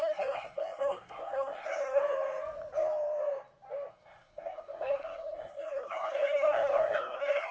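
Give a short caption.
A pack of rabbit dogs baying on a rabbit's trail.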